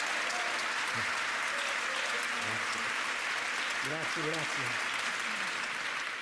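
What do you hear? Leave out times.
A large theatre audience applauding warmly and steadily for a long stretch, greeting a speaker as he takes the stage.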